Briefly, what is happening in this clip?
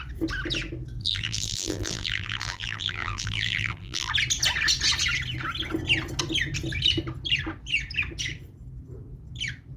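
Budgerigars chattering in a dense run of rapid squawks and chirps, the courtship chatter of a breeding pair.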